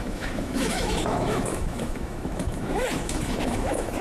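Rustling and small knocks of someone rummaging through a bag, with a few faint, drawn-out murmurs of a voice.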